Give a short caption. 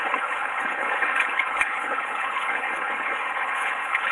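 Steady hiss of wind and lapping water, with scattered small clicks and taps from handling a fishing rod and reel.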